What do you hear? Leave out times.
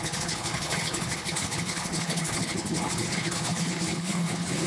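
Car engine idling steadily, a continuous even run of rapid exhaust pulses.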